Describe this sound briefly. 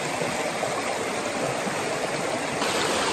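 A small rocky mountain stream rushing and splashing over stones and a small cascade, a steady rush of water.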